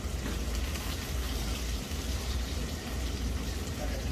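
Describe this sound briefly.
Blanched pierogies sizzling steadily in melted butter in a hot frying pan.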